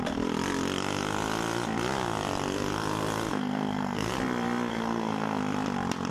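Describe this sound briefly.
Small motorcycle engine running loud as it is ridden, its pitch rising and falling again and again as the rider opens and closes the throttle and shifts through the gears.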